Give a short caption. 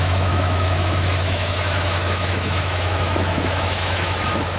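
Freight train of coal hopper cars rolling past, with a steady low rumble and the clicking of wheels over the rails.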